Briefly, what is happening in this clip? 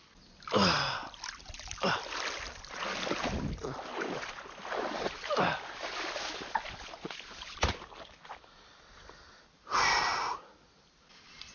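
A person moving about on foot.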